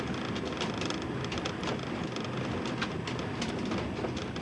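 Light diesel railcar running along the track, heard from the driver's cab: a steady engine hum and rolling rumble, with frequent small clicks and rattles from the wheels and the cab.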